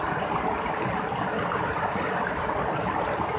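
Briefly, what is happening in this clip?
Shallow rocky mountain stream rushing steadily over small cascades between boulders.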